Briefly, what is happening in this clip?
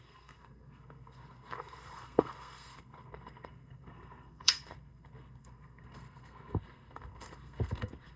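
Paper pads being handled on a craft table: a faint paper rustle with about seven scattered knocks and taps as the pads are lifted, moved and set down.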